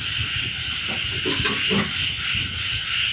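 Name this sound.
pen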